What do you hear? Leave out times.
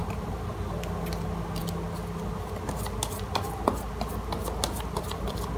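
Tarot cards being drawn and laid down one by one: scattered light clicks and taps of card on card and on the table, over a steady low background hum.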